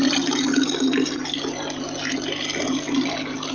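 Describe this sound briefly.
Water pouring from a pipe into the bucket reservoir of a homemade hydroponic system, splashing and bubbling with aeration.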